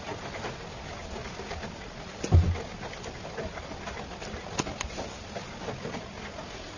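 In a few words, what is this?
room tone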